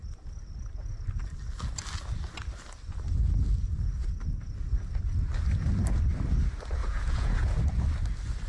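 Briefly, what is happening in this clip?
Wind buffeting the microphone: a low, unpitched rumble that rises and falls in gusts.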